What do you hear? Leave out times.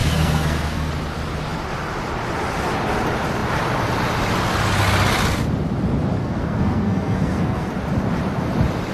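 Dark ambient soundtrack of rushing, wind-like noise that swells and fades in waves.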